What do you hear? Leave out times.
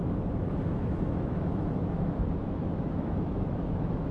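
Ocean surf heard as a steady low roar, without separate wave crashes standing out.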